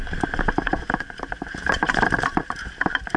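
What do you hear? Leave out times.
Mountain bike rolling fast over a dirt trail, its tyres crunching on the dirt and the bike rattling and clattering over bumps under a steady high buzz.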